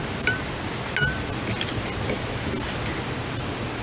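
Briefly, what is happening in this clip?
Scalpel blade prying at a fretboard dot marker to lift it out.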